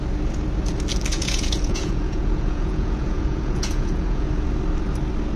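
Steel spoon tapping and scraping on a plate as soft dahi bhalla is squished into chickpea curry: a quick run of clicks between a half and one and a half seconds in, then single taps around three and a half and four and a half seconds in, over a steady background hum.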